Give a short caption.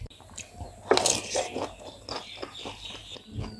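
A person chewing food close to the microphone: quiet wet mouth clicks and chewing.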